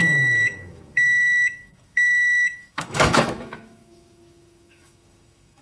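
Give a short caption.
Microwave oven finishing its cycle. Its running hum winds down.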